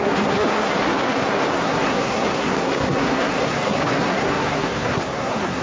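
Surf breaking and washing up the beach, a steady rush of water that slowly fades.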